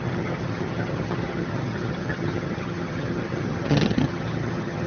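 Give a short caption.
Steady low hum with faint water bubbling from running aquarium equipment.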